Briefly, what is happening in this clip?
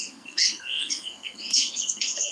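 Small birds chirping.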